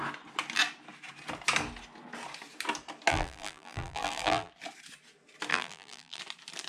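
Handling noise as a cardboard packing insert is scraped and rustled out of a plastic wax-melting machine, with irregular clicks and a couple of dull thumps a little after three and four seconds in.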